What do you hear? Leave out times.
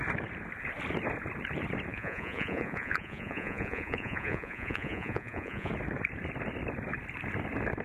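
Choppy water rushing and slapping along the hull of an Epic V8 surfski under way, with wind buffeting the microphone. Irregular splashes come from the paddle strokes and the chop.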